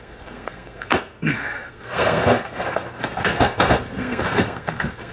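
Duct tape being wrenched, torn and crinkled in rough, noisy bursts as layers are pulled loose, with a sharp snap about a second in.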